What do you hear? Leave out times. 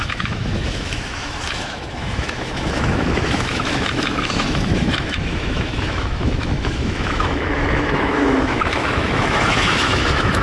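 Wind buffeting the camera microphone over the tyre rumble of a mountain bike riding down a muddy dirt trail, with scattered clicks and knocks from the bike over bumps.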